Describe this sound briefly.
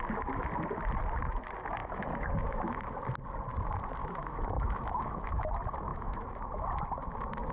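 Muffled underwater noise picked up by a camera submerged in the sea: irregular low rumbles of moving water over a steady hum.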